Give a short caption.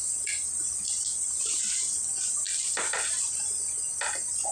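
Wet eating sounds: short lip smacks, finger-licking and squelches as sauce-covered seafood boil is eaten by hand from a plastic container, over a steady hiss.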